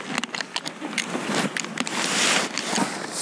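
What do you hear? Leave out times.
Irregular sharp clicks and rustling over a steady hiss.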